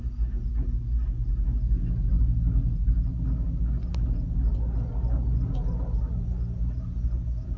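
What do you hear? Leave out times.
Steady low rumble of a gondola cabin riding the cable.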